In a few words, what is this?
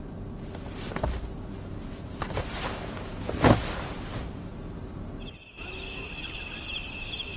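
insects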